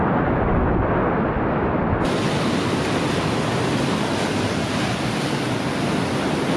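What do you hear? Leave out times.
Whitewater rapids churning around a kayak: a loud, steady rush of river water.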